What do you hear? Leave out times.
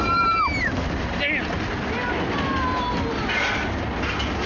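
Riders yelling.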